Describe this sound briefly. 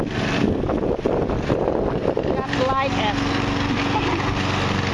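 Stiga walk-behind lawn mower's engine running steadily while mowing grass, with wind buffeting the microphone.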